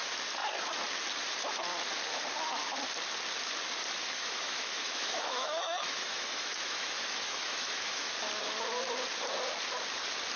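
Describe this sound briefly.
A flock of Rhode Island Red and Buff Orpington hens clucking and giving a few louder drawn-out squawks as they crowd around a corn cob held out to them, over a steady hiss of rain.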